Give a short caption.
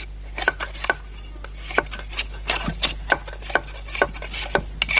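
Large knife blade striking and shaving a strip of bamboo.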